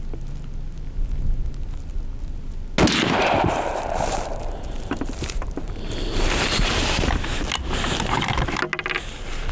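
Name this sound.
rifle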